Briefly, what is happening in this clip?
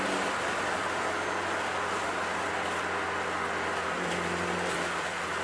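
Mitsubishi Lancer Evolution IX's turbocharged 4G63 inline-four, running with a test pipe in place of the catalytic converter, heard from inside the car. It cruises steadily.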